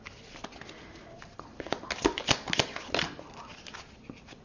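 A deck of oracle cards being shuffled and handled: a run of quick papery clicks and slaps, densest and loudest from about two to three seconds in.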